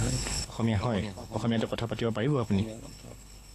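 A man speaking, with a steady high-pitched chirring of crickets under the voice in the first moment that cuts off abruptly.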